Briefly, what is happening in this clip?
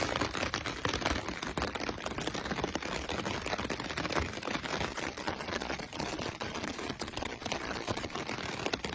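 Heavy rain falling on an open umbrella overhead: a dense, steady patter of drops hitting the canopy fabric.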